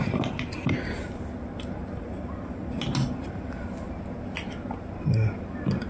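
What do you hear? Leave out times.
Light, scattered clicks and taps of eyeglass frames and fingers against the divided compartments of a velvet-lined glasses storage box as pairs of glasses are set into their slots.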